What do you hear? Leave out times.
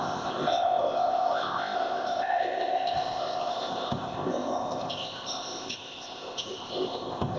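Futsal ball being kicked and bouncing on a hard indoor court, knocks echoing in a large gym hall, with players shouting and calling during play.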